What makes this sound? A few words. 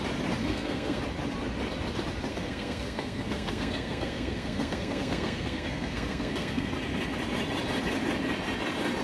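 freight train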